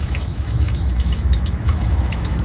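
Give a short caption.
A steel spoon scooping wet ginger-garlic paste out of a small steel bowl and dropping it onto chopped onions: a few faint, soft wet clicks and scrapes over a low steady hum.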